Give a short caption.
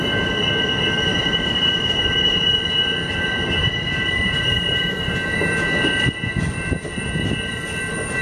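Amtrak passenger cars rolling past over a grade crossing.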